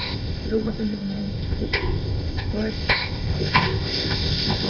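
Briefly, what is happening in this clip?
Butter and chopped onion, tomato and capsicum sizzling on a large flat iron griddle, with a steel spatula scraping and tapping against the iron.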